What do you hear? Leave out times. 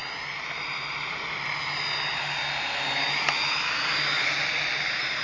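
SKY Hawkeye FPV quadcopter in flight, its motors and propellers giving a steady whine whose pitch sweeps up and down.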